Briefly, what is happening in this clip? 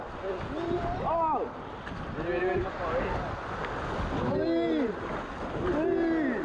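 Water rushing under a raft sliding down a water slide, with wind on the action camera's microphone, while the riders yell and whoop several times with rising and falling pitch.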